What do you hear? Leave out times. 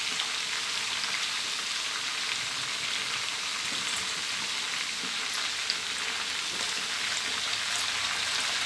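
Pieces of fermented fish deep-frying in a wok of hot oil: a steady sizzle as they are turned.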